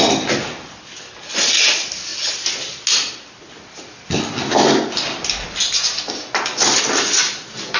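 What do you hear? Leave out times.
Sticky 4-inch window-wrap flashing tape being unrolled, cut into strips and handled.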